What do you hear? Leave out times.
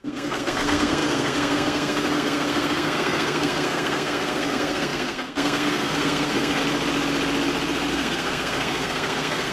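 Vintage electric sewing machine running steadily as it stitches vinyl and cloth seat-cover panels together into a seam.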